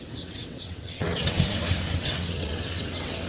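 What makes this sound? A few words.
bird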